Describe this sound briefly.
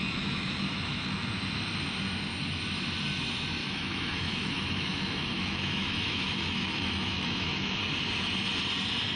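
Medical helicopter's turbine engine and main rotor spinning up on the ground before takeoff, growing steadily louder with a rising whine.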